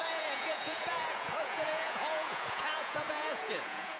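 Basketball game sound on a hardwood court: the ball bouncing amid a steady din of crowd noise, with many overlapping shouting voices.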